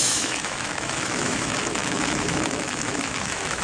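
Steady rain pattering close to the microphone, with a brief louder rustling hiss in the first half second.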